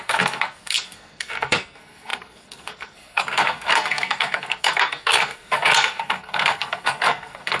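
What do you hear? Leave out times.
Plastic lip gloss tubes clicking and clattering against each other and a clear plastic organizer tray as they are picked up and set down, in quick irregular clusters of light taps.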